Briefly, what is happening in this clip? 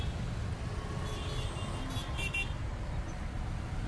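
Steady rumble of city road traffic.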